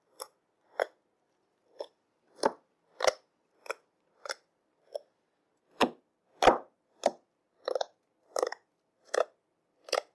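Freshly activated fluffy slime, made from PVA glue, shaving foam and borax solution, being kneaded and squeezed by hand: a run of short squishing sounds, about two a second, loudest a little past halfway.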